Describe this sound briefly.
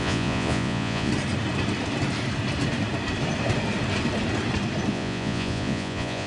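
Loaded open freight wagons of a long coal-briquette train rolling past, their wheels clattering over the rail joints in a steady clickety-clack.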